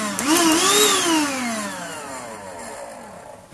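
Cordless handheld vacuum cleaner's motor whining. The whine falls, climbs again sharply about two-thirds of half a second in, then winds down in a long, steadily falling whine that fades out as the motor spins down.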